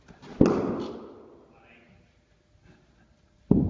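Cricket bat striking a fed ball twice, about three seconds apart, each a sharp crack that echoes in a large indoor hall.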